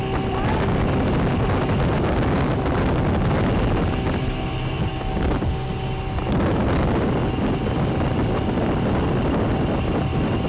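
Speedboat under way, its engine running steadily beneath heavy wind noise on the microphone. The sound eases slightly for a couple of seconds about four and a half seconds in.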